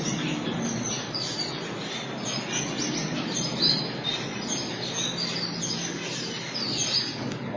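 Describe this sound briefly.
Small caged aviary finches chirping and twittering, a dense chatter of short high calls.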